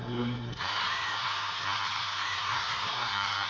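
A low hum gives way, about half a second in, to the small vibration motor of a soda-can robot toy starting up and buzzing steadily, shaking the can-bodied robot.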